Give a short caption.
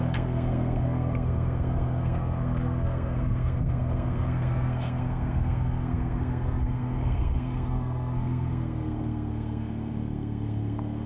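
A motorboat engine drones steadily as the boat runs across the lake.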